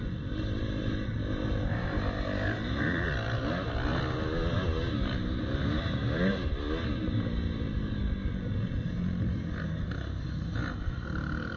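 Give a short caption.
Motocross bike engine heard from on board while riding a dirt track, its revs rising and falling over and over as the rider accelerates and backs off.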